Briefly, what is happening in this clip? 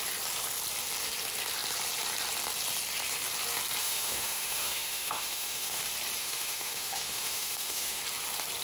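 Raw mutton pieces sizzling in hot oil in a non-stick karahi as they are stirred and lightly seared (bhuna), with a few short scrapes of the spoon against the pan.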